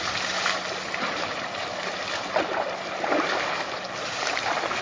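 Steady rush of shallow river water, with splashes of water thrown from a bucket onto an elephant.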